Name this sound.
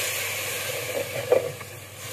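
sizzling food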